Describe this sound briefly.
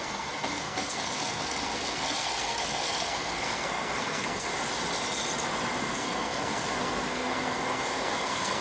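Three SSR diesel-electric locomotives pulling a loaded coal train away under power, passing close by: a steady, loud locomotive engine drone mixed with wheel and rail noise.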